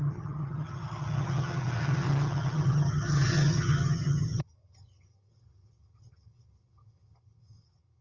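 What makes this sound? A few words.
motor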